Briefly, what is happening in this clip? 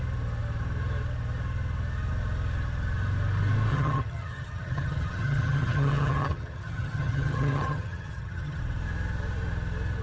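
Can-Am side-by-side's engine running at idle, with a few brief rises in revs.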